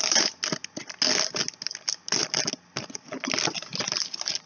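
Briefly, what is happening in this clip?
Plastic wrapping being torn open and crinkled off a hardcover book.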